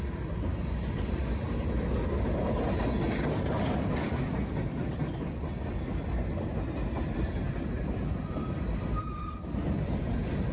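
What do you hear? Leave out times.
Norfolk Southern freight cars rolling past at close range: a steady rumble with the wheels clicking over the rail joints, and some wheel squeal.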